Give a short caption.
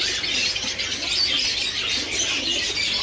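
Many small caged birds chirping densely and continuously, a thick overlapping twitter, with fainter lower calls underneath.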